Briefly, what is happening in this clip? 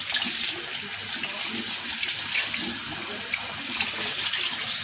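Kitchen faucet running steadily into a sink as a whole tilapia is rinsed and rubbed by hand under the stream, the water splashing off the fish and hands.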